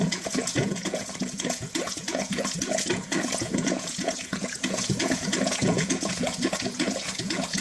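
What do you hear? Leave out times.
Brown, sludge-laden water flushed out of a heating circuit gushing from a hose into a toilet bowl, splashing steadily.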